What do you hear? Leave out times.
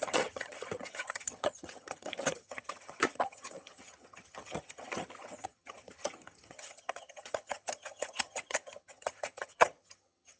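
Bare hand squelching and slapping through wet cement in a plastic bucket: a quick, irregular run of wet smacks.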